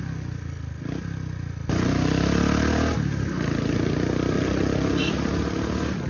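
Motorcycle engine running while being ridden, with rumble and road hiss. It gets louder about one and a half seconds in.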